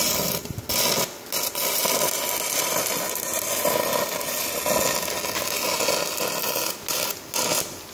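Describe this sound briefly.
Welding material being laid into a worn, leaking spot on a well-drilling rig's mud pump casing.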